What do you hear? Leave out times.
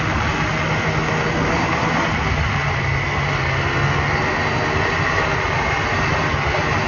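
Snowmobile engine running while under way, its note changing as the speed varies, over a steady rush of wind and track noise.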